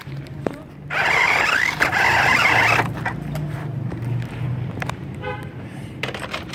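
Cheetah King 1:16 scale RC rock crawler whirring as it drives over gravel, in two bursts: a short one at the start and one about two seconds long shortly after. It then stops, leaving only faint outdoor background.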